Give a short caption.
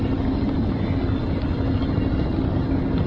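Boat engine running at a steady, unchanging pitch: a constant hum over a low rumble.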